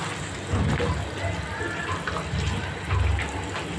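Watery curry sloshing and bubbling in a nonstick pan as a silicone spatula stirs it, with scattered light clicks and two low thumps, about a second in and near the end.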